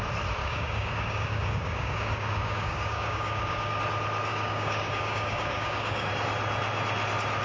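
Diesel locomotive engine running steadily, with a low hum and a thin high whine over it.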